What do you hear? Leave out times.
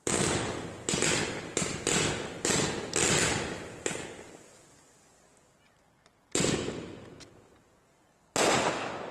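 Category F2 consumer fireworks going off.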